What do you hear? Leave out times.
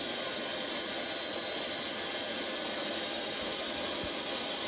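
Electric air pump running steadily with a constant high whine, blowing air through a hose into the valve of a large vinyl inflatable.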